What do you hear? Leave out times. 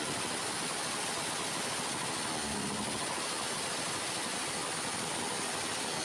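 Motorcycle engine revved hard and held at high revs, a loud steady blare from the exhaust.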